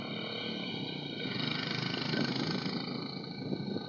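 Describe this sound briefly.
Steady rushing noise of riding a bicycle along a paved road.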